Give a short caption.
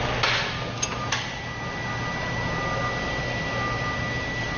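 Irregular metal clinks and knocks as a ductile iron centrifugal pump case is handled and fitted onto the pump, about a dozen sharp hits spread out. Under them runs a steady shop hum, with a thin high whine.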